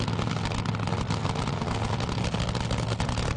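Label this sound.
drag racing engine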